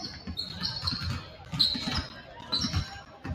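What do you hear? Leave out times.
Several basketballs bouncing on a hardwood gym floor, with short high sneaker squeaks.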